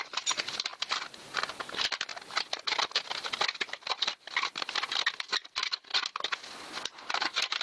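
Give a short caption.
Red-handled aviation tin snips cutting thin sheet metal, trimming the edge of a formed bicycle mudguard: a continuous run of short, crisp snips and metallic crunches.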